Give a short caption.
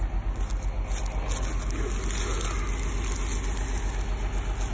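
Tractor engine idling steadily.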